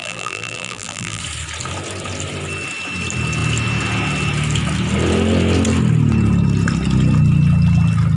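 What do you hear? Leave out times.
Water running from a tap into a full plastic tub and splashing steadily.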